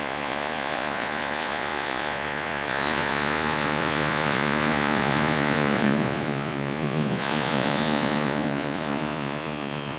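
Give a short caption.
A semi truck's diesel engine pulling away across gravel.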